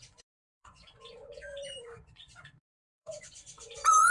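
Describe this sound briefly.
Male Asian koel giving three soft, low coos.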